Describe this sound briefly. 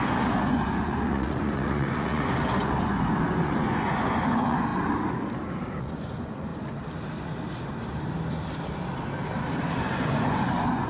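Road traffic: a steady rumble of car and truck engines and tyres that swells and eases as vehicles pass.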